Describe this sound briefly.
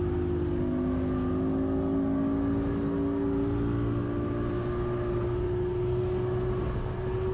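Mercury outboard motor running at high speed.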